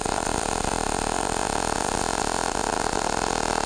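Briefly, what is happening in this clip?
AHP AlphaMIG 250 MIG welder set at 23.5 volts and 370 inches a minute wire speed, running a steady, continuous arc along a bead on 1/8 inch mild steel plate.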